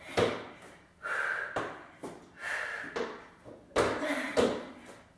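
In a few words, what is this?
footfalls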